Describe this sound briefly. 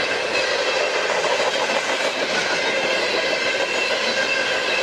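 Coal train hopper cars rolling past at speed, steel wheels on rail making a steady clatter.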